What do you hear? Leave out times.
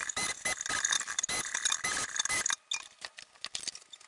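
Fast-forwarded audio of a stick blender mixing lye solution into melted soap in a steel pot, sped up into a dense, high-pitched clatter of clicks with a thin whine.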